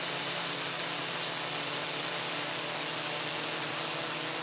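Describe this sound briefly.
Motors and propellers of a Koax-Quadro X8 coaxial octocopter running steadily in flight, heard from a camera carried on it: a loud, steady whine of several tones over a hiss.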